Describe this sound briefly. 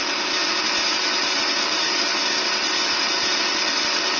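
Wire feed motor of an HTP Pro Pulse 200 MIG welder running steadily, turning the spool and pushing aluminum wire out through the gun.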